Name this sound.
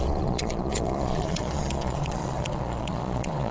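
fishing reel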